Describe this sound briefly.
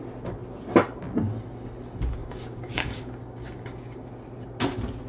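A handful of separate knocks and clicks from objects being handled and set down on a desk.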